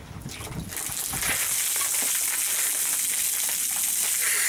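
A bucket of ice water poured over a person's head, a steady rushing splash of water on head, shoulders and clothes that builds about a second in, after a few low knocks at the start.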